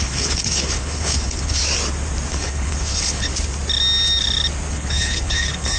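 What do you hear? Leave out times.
Metal detector beeping on a buried target, a nail.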